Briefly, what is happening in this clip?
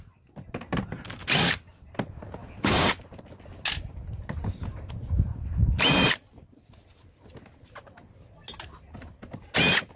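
Cordless drill-driver run in about ten short bursts, backing out the screws that hold a plastic dehumidifier's back panel.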